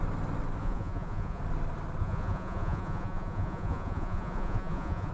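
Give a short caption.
Honda Rebel 1100's 1084 cc parallel-twin engine running steadily while the motorcycle cruises at around 35 mph, with wind noise rushing over the microphone.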